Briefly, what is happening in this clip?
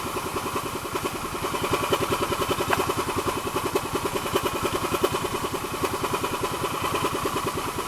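Small engine of an outrigger fishing boat running steadily, with a fast, even pulse, heard faintly.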